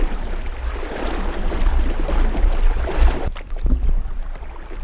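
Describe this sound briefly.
Splashing of legs wading through a fast, shallow river riffle while a plastic kayak is towed, with water rushing around the hull.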